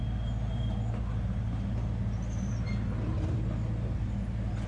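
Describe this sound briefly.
Small open-car zoo train running along its track, heard from aboard: a steady low drone of the train in motion.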